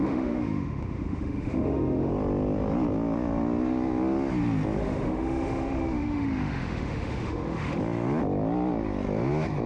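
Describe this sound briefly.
Dirt bike engine revving hard.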